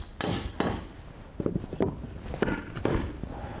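A series of sharp knocks, about seven at uneven spacing, as a short wooden spacer board is tapped into place between the two steel-pipe chords of a welded truss.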